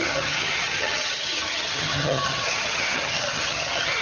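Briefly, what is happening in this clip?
Electric 1/10-scale RC off-road buggies and trucks racing on an indoor dirt track: a steady hiss of motors and tyres, with faint rising and falling motor whines and background voices.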